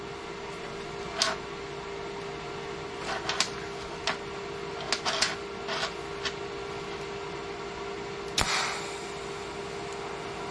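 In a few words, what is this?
metal tools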